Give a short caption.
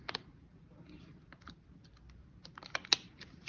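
Small packaging pouch handled and opened by hand.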